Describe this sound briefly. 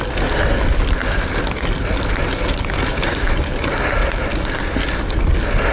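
Schwinn Axum mountain bike ridden along dirt singletrack: steady tyre and drivetrain rattle over a low rumble.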